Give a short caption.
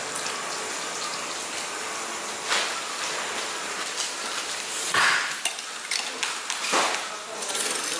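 Long knife working through a large tuna on a wooden table: scraping cuts along the fish, with a few sharp knocks and clicks of the blade scattered through, over a steady hiss of background noise.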